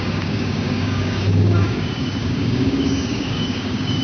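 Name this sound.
traffic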